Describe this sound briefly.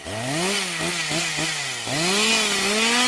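Husqvarna two-stroke petrol chainsaw: two short bursts of noise.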